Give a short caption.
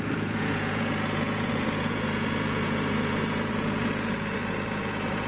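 Yanmar 3TNV84 three-cylinder diesel engine of a John Deere 3225C mower idling steadily.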